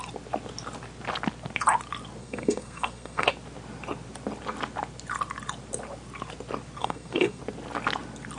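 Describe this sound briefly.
Open-mouthed chewing of sticky Swedish candy, with irregular wet smacks and clicks as the sweets stick to the teeth.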